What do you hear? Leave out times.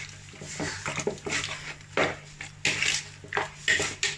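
Wire whisk scraping and clinking against the side of a bowl in irregular strokes as pieces of squid are stirred through a wet frying batter.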